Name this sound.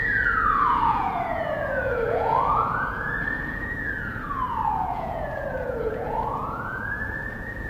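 siren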